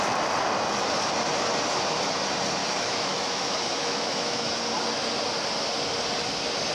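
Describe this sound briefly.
Street traffic with a heritage electric tram moving along street rails.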